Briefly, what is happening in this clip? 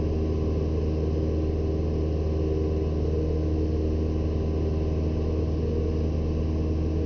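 Cessna 172M Skyhawk's four-cylinder Lycoming engine and propeller running steadily in flight, a loud, even drone heard inside the cabin.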